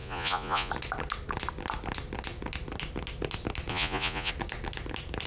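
Long fingernails tapping fast on a plastic lip-gloss tube close to the microphone: rapid, irregular clicks, several a second.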